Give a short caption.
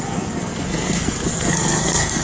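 Trials motorcycle engine running at low revs over a rocky section.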